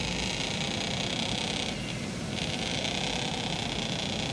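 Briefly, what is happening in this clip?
Radio-controlled scale tipper truck driving over a sand track, under steady outdoor background noise.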